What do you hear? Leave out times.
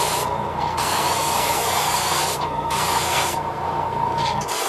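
Airbrush spraying black paint onto a crankbait through an overlay, in hissing bursts with about six short pauses as the trigger is let off.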